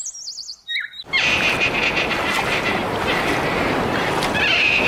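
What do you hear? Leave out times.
Several different bird calls in turn: chirping and squawks.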